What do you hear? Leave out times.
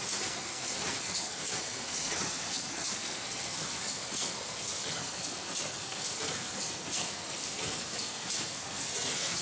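Packaging line running: the belt conveyors of a checkweigher and the packing machine feeding it make a steady mechanical clatter.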